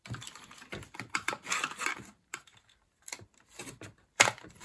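Clicks, taps and light rattling of plastic parts being handled as the hand dryer's sensor circuit board and its plastic housing are worked loose, with two louder knocks near the end.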